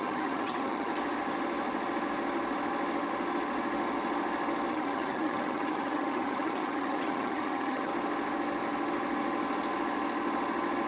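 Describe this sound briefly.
8mm film projector running: a steady mechanical drone at an even level.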